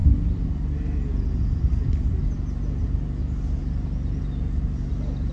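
Outdoor field ambience: a steady low rumble with a few faint high bird chirps.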